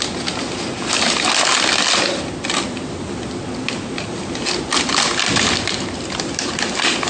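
Magazine and advertising flyer pages crinkling and crackling as a baby's hands crumple and pull at them. The loudest burst comes about a second in, followed by scattered crackles around four and a half to six and a half seconds in.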